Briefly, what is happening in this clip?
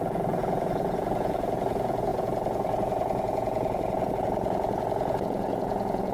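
Laboratory vacuum pump running with a steady mechanical hum as it draws the air out of a sealed container, lowering the pressure until room-temperature water boils.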